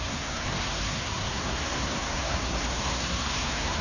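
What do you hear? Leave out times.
Steady rain falling on wet paving and a flooded road.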